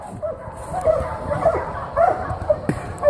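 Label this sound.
dog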